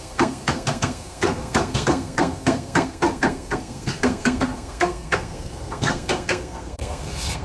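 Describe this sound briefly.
Air-fed gravity spray gun hissing as it sprays paint, with a few single sharp clicks.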